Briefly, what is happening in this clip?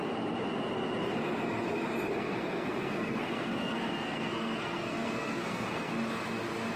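New York City subway train on the L line pulling into an underground station.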